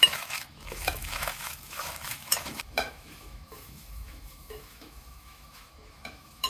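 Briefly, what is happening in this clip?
Minced lamb and grated onion being kneaded by hand in a glass bowl: wet squishing with several sharp clinks against the glass.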